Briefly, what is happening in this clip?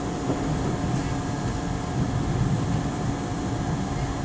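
New York City subway C train running along a station platform as it pulls in: a steady rumble of wheels on the rails with a steady hum.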